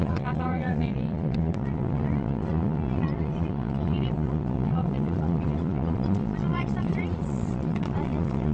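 Steady low cabin noise inside an airliner, the even drone of the engines and airflow, with faint voices of other passengers.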